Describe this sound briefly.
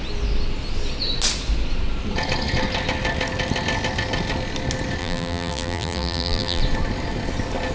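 Wild birds chirping over a quiet outdoor background.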